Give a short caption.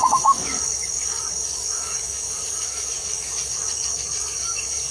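Zebra dove (perkutut) cooing.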